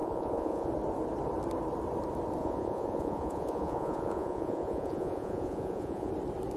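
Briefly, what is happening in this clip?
Steady low rushing wind of a snowstorm ambience, an even noise that does not rise or fall, with a few faint ticks over it.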